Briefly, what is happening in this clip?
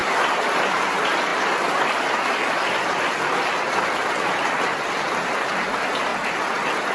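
Audience applauding steadily, with no break.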